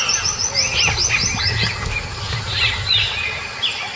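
Wild birds chirping: a quick run of high, repeated chirps over the first couple of seconds, then scattered calls.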